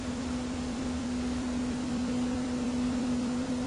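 A faint, steady hum at one pitch over a light hiss, with a fainter, higher tone joining a little past halfway.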